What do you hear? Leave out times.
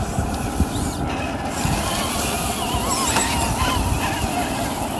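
1/10-scale RC crawlers' electric motors and gearboxes whining at low speed as the trucks creep over loose rocks and gravel, the pitch shifting as they pull and stop, with stones crunching under the tyres and a steady low rumble underneath.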